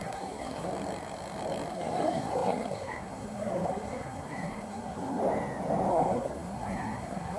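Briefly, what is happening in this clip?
Birds calling again and again, in short repeated calls with bursts of higher calls, over a steady low rush of river water and wind. One sharp click.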